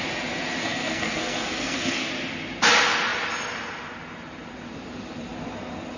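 Steady hum and noise of factory machinery, broken about three seconds in by a sudden loud burst of noise that echoes and fades over about a second.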